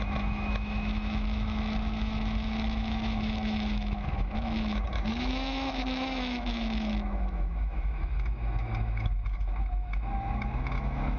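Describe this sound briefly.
Caterham 7 race car's engine heard from the open cockpit at racing speed, over a steady low rush of wind on the microphone. The engine note holds fairly steady for most of the time.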